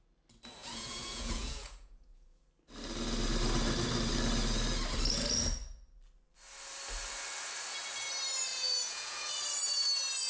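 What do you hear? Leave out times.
A few small clicks and knocks.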